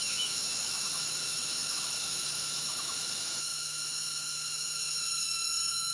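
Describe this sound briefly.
Forest ambience.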